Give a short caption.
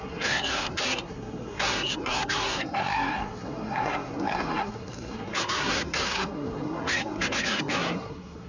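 Trophy truck engine driven hard on a dirt desert course, its revs climbing and falling over and over, with a steady high whine running under it and frequent sharp clatters.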